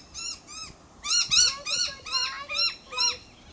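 A bird calling over and over in short, arched notes, about two to three a second. A fainter, lower call joins in the middle.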